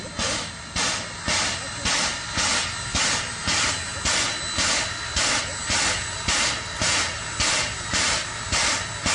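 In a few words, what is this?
bell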